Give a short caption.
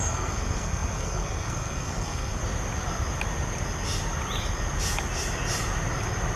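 Outdoor ambience: a steady high-pitched insect drone, groups of short, high, falling bird chirps coming and going, and a steady low rumble underneath.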